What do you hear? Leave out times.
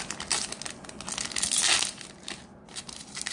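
A plastic trading-card booster pack being torn open.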